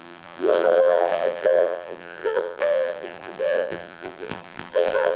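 A child coughing and gasping in a run of short vocal bursts, starting about half a second in: a play-acted fit of exhaustion.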